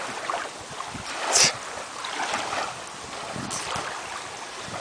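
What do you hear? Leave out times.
Small waves washing on a beach, with wind buffeting the microphone. A few short rustles are scattered through.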